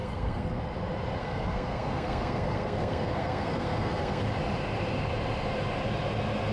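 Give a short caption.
Electric commuter train running past on the tracks beside the street: wheel rumble with a motor whine at several pitches.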